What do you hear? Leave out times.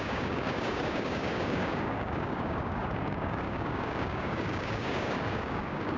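Loud, steady rush of wind over the microphone in flight, swelling in gusts a few times.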